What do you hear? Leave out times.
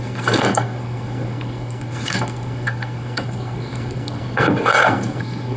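Workbench handling sounds: scattered clicks and clatters of tools and a circuit board being handled in a plastic enclosure.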